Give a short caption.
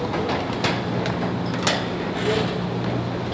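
Boots tramping on steel grating and gear clinking, as scattered clicks and knocks over a steady low mechanical hum.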